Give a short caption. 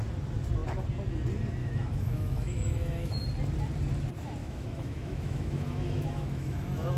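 Busy city street: a steady traffic rumble from passing cars and motorcycles, car horns tooting now and then, and the voices of passers-by.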